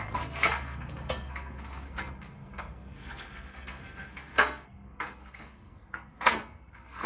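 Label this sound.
panel box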